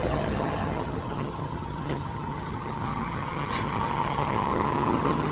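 Car transporter truck running while a car is unloaded down its tilting deck: a steady mechanical hum with a whine that grows a little stronger near the end, and a few light clicks.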